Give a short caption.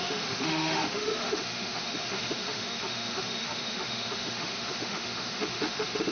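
CTC dual-extruder 3D printer printing in ABS: its stepper motors buzz in short steady tones that jump from pitch to pitch as the print head moves, over the even whir of its fans.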